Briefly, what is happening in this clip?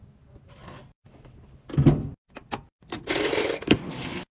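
Laundry being handled at a top-loading washing machine.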